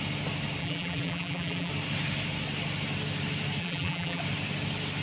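Engine running steadily with an even, unchanging hum.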